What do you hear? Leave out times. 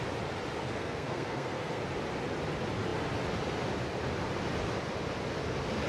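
Ocean surf breaking and washing over the rocks and shore: a steady, continuous rushing noise with no distinct single events.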